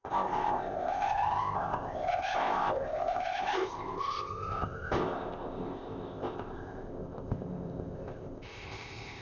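Emergency-vehicle siren wailing, its pitch sweeping upward three times, each sweep longer than the last, over city traffic noise. It ends about five seconds in with a sharp knock, and steady traffic noise carries on.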